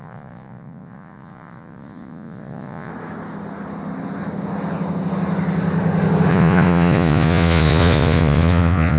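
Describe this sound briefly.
A Hawker Hurricane and two Supermarine Spitfires, all with Rolls-Royce Merlin V12 engines, making a formation flypast.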